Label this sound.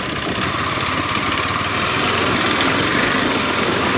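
motorcycle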